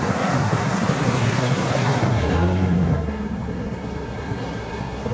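Black third-generation Pontiac Firebird driving past, its engine note growing to a peak about three seconds in, then falling away as the car moves off.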